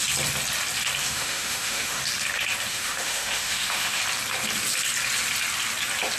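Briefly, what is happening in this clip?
Masala-marinated chicken pieces frying in hot oil in a pan.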